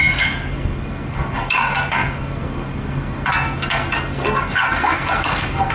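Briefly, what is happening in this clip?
Steel strip being worked on a steel bending jig into a pipe clamp.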